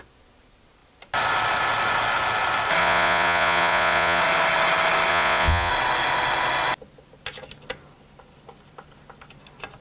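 Cordless drill with a small bit, boring screw pilot holes into a guitar's wooden headstock beside the tuners. It runs with a steady whine for about five and a half seconds, starting about a second in and getting louder about two and a half seconds in, then stops. A few light clicks of handling follow.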